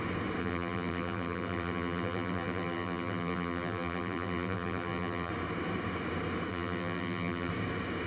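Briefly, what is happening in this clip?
Rolls-Royce Viper turbojet of a Jet Provost Mk5 heard from inside the cockpit during aerobatic flight: a loud, steady roar of engine and rushing air with a high whine.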